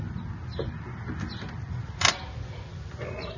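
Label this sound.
truck cab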